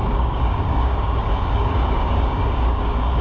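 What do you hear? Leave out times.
Motorcycle engine running at a low, steady level.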